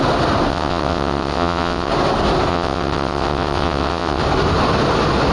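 Water from a pool waterfall pouring down close to the microphone and splashing into the pool: a loud, steady rush.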